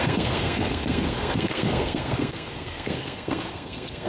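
Scattered footsteps, knocks and shuffling of a congregation moving about in a church, irregular and fading toward the end.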